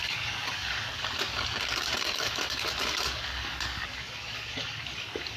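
Aloo gobi sabzi sizzling faintly and steadily in a kadhai on low heat. From about one and a half to three seconds in comes a quick run of small crackles and ticks.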